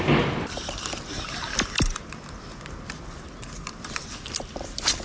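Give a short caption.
Steady rushing outdoor noise of water and wind, with a handful of sharp clicks and knocks.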